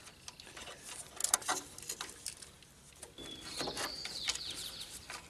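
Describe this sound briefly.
Scattered clicks and knocks as the Onan generator's old voltage regulator is worked loose by hand from its plastic wiring-harness plug.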